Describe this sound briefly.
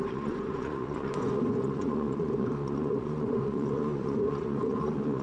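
Steady rumble of wind and road noise while riding in a road bicycle race.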